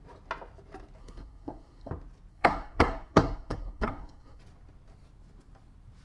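Plastic engine cover being pushed down into place on its mounts by hand: a series of hollow knocks and clicks, with five sharp ones about three a second near the middle, followed by rubbing handling noise.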